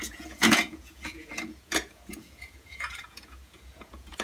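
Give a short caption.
Plastic toy pots, lids and dishes from a toy kitchen set being handled, making irregular light clicks and knocks.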